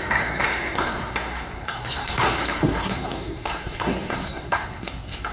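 Table tennis rally: the ball clicking off the rackets and the table in quick succession, about every half second, with the sharpest hit about two seconds in.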